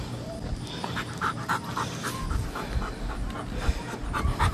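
Male Rottweiler panting steadily, a quick run of short breaths, winded from his walk.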